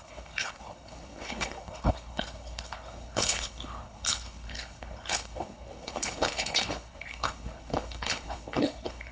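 A person chewing KFC french fries, with irregular crisp crunches and mouth clicks.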